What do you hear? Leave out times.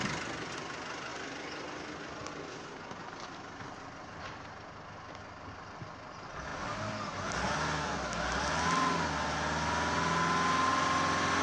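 2008 Nissan Navara D40's 2.5-litre four-cylinder turbo diesel running steadily with the bonnet open.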